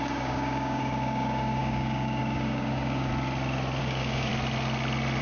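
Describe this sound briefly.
Yanmar VIO 25 mini excavator's three-cylinder 3TNV76 diesel running steadily while the boom, arm and swing are worked.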